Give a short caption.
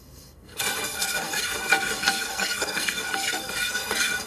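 Whole cardamom seeds rattling and skittering in a dry metal sauté pan, kept in constant motion while they toast.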